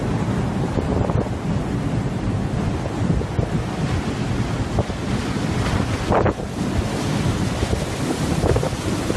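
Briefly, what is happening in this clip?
Storm wind buffeting the microphone over the rush of heavy seas around a container ship.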